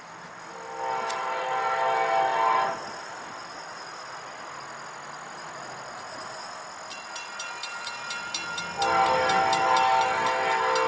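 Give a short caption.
Amtrak Sunset Limited's locomotive horn, a chord of several notes, sounding five blasts: long, long, short, long, long, in the grade-crossing pattern as the train approaches.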